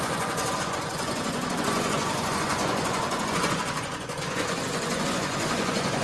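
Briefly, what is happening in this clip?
Matthys power hammer hammering an aluminium body panel at a fast, steady rate as the panel is worked between its dies, shaping it.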